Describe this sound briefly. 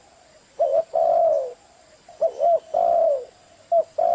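Spotted dove (tekukur) cooing: a lure-call recording of repeated short phrases of a few low coos.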